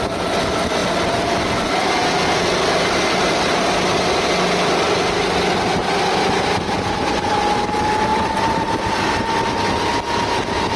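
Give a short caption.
Sodi rental kart engine running under racing load, heard from the driver's seat.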